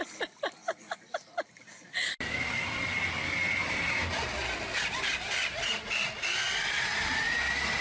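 A dog yipping and whimpering in quick short calls, about four or five a second, while swimming. After a sudden cut, the electric motor of a remote-controlled toy dump truck gives a steady whine that wavers in pitch, and its plastic wheels rumble over a hardwood floor while a cat rides in the bed.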